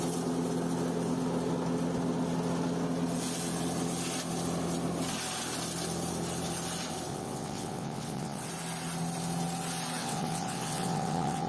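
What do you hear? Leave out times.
Electric-motor-driven hammer-type chaff cutter running steadily under load, shredding dry crop stalks as they are fed in: a constant machine hum with the noise of the stalks being chopped.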